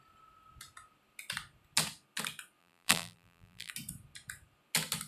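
Typing on a computer keyboard: irregular keystrokes, some in quick runs, with short pauses between them.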